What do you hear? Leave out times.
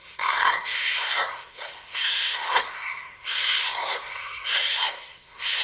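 Birds calling: a busy run of short chirps and whistled calls.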